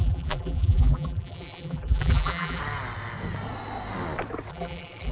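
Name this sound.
fishing reel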